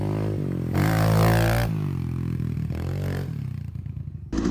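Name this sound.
dirt bike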